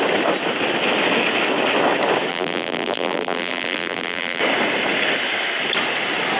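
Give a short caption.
Wind rushing over the microphone of a camera riding an open chairlift, a steady noise throughout.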